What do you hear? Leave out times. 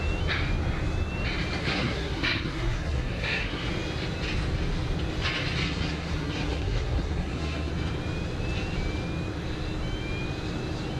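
Airbus A350 on final approach, its Rolls-Royce Trent XWB jet engines making a steady rumble.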